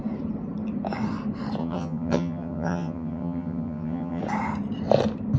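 A toddler eating soup: a spoon clicking and scraping against the inside of a small mug, with a few soft eating noises, over a steady low hum.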